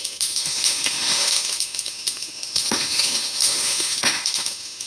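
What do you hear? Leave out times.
A blade chopping into the wood at the base of a small tree.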